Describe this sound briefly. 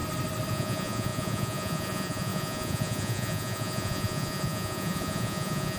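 Helicopter in flight heard from inside the cabin: a steady drone of rotor and engine, with a constant high whine over it.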